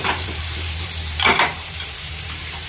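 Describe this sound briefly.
Snap peas sizzling in butter in a frying pan as they are stir-fried, with the chopsticks clicking sharply against the pan now and then.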